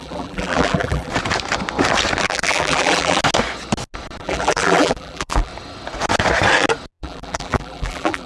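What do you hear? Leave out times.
Trading-card pack wrappers being handled and torn open, crinkling and tearing in irregular bursts with quieter gaps between.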